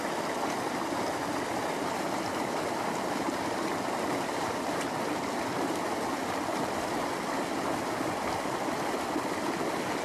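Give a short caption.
Shallow river water flowing steadily.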